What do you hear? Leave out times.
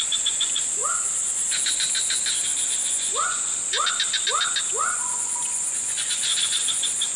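Swamp insects and frogs calling: a steady high-pitched insect drone.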